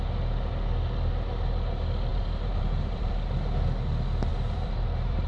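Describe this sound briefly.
Heavy diesel engine running at a steady speed, a low even drone with no revving.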